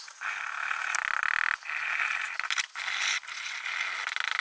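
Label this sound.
wire brush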